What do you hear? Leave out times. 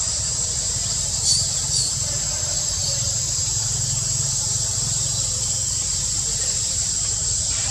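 Steady, high-pitched insect chorus droning without a break.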